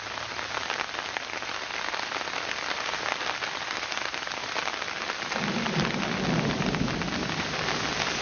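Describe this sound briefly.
Heavy rain falling steadily on the ground and on runoff water, an even hiss.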